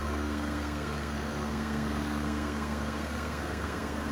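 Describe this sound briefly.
Electric pressure washer running on a performance test bench: a steady motor and pump hum with a few steady tones over it.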